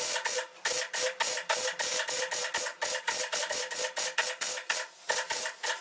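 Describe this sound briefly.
MIG welder crackling and sputtering as it plug-welds large drilled holes shut in a Classic Mini's steel box section, with a steady hum underneath. The crackle stops briefly several times between welds.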